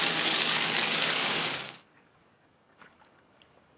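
Pork and egg sizzling loudly on a hot iron teppan griddle under metal spatulas, with a dense crackle. It cuts off suddenly about two seconds in, leaving near silence with a few faint ticks.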